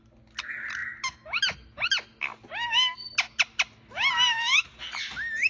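Female Indian ringneck parakeet vocalising: a string of sharp clicks and short chirps mixed with rising-and-falling warbled calls. The longest warbles come a little after the midpoint and near the end.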